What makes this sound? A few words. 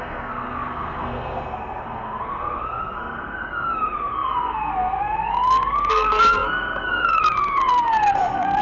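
fire truck siren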